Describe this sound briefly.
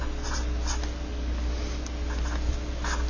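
Marker tip scratching across paper in a string of short writing strokes, over a steady low hum.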